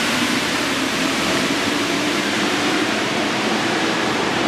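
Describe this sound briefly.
Steady rushing noise of a metro station platform with a faint wavering hum.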